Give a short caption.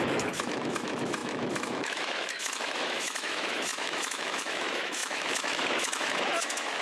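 Loud automatic gunfire in a close firefight, shots coming so fast that they run together almost without a break.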